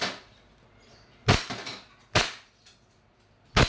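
WE Glock 35 gas blowback airsoft pistol firing semi-automatic on green gas: four sharp shots, unevenly spaced about a second apart, each with the slide cycling.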